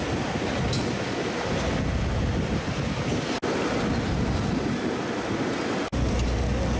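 Wind noise on the camera microphone outdoors: a steady rushing noise with a heavy low rumble. It drops out for an instant twice, and the low rumble is stronger after the second break.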